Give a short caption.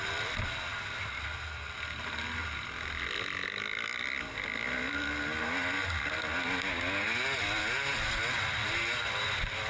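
Yamaha YZ250 two-stroke motocross engine revving hard and dropping off again and again as the bike is raced round the dirt track, its pitch sweeping up and down with each throttle blip and gear change, heard close up from a helmet-mounted camera.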